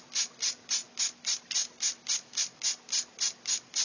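Vacuum pump working in a steady rhythm of short hissing strokes, about three to four a second, drawing the air out of a sealed jar. The battery sits underwater in the jar, and the vacuum pulls air out of its cells so that water can take its place.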